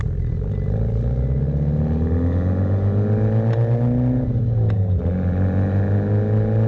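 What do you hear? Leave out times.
Mitsubishi Lancer Evolution's turbocharged 4G63 inline-four engine heard from inside the cabin while driving. The revs climb and drop back at several gear changes.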